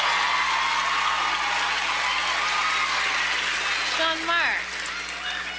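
Studio audience applauding and cheering, dying down about three and a half seconds in, followed by a brief voice.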